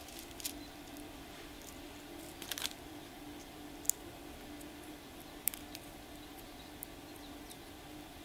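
Small sharp cracks and clicks, a few seconds apart, as green cardamom pods are split open between the fingers and their seeds drop into a stone mortar, over a faint steady hum.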